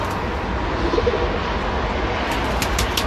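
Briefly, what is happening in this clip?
Birmingham Roller pigeons in an aviary.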